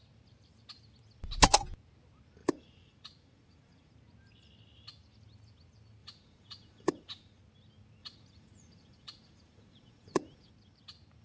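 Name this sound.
air rifle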